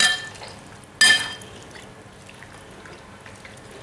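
Stainless steel potato masher striking a glass bowl as it mashes soft boiled tomatoes and ridge gourd: two ringing clinks about a second apart, the second louder.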